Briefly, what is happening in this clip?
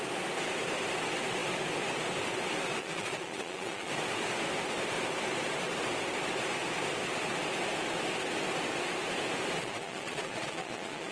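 Creek water rushing over rocks, a steady rush of noise.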